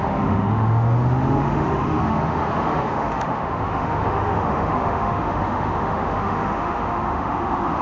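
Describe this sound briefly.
Car traffic passing through an intersection: steady tyre and engine noise from several cars and a pickup truck.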